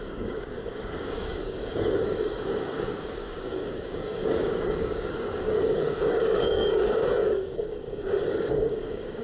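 Fire hose nozzle spraying water into a burning building, a steady rushing hiss that swells several times and is loudest a little past the middle.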